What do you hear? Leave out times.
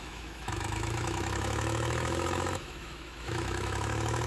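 Diesel engines of a John Deere 5050 D and a New Holland 3630 tractor working hard under load as the two pull against each other, revs rising and falling. The sound breaks off abruptly for a moment several times.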